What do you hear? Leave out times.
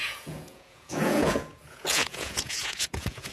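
Tools being handled in a car's engine bay.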